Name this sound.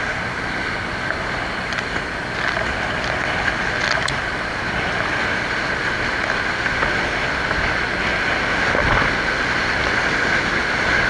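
river rapids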